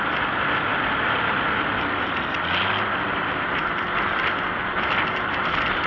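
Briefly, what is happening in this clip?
Old farm tractor engine running under way, heard from on board.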